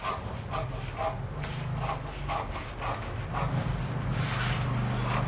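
Scissors snipping through pattern paper, a crisp cut about twice a second, over a low steady hum that swells about three and a half seconds in.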